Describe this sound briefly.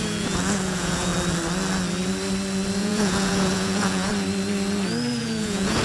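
F450 quadcopter's four brushless motors and propellers running with a loud, steady buzz, heard up close from a camera mounted on the frame.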